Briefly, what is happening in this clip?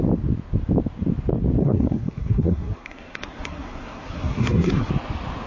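Wind buffeting the microphone in irregular gusts.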